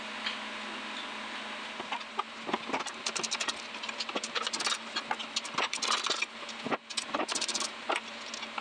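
Metal hand tools clicking and clinking as bolts on the steel mounting flange of a burner blower motor are turned with an Allen key. The clicks come in short rapid clusters from about one and a half seconds in, over a steady hum.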